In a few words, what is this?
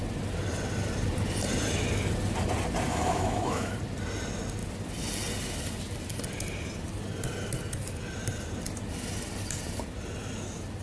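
keyboard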